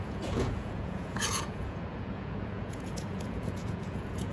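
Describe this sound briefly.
Small knife cutting and scraping cooked oxtail meat off the bone on a plastic cutting board, with a handful of sharp clicks where the blade knocks the board, over a steady background noise.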